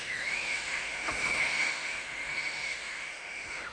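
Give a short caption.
Electric RC cars' motors whining, the pitch sliding up and down with the throttle as they accelerate and slide on gritty asphalt.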